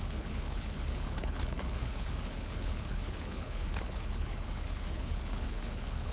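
Heavy rain pelting a car's windshield and roof, heard from inside the moving car over a steady low rumble of road and wind noise, with a couple of sharper drop ticks.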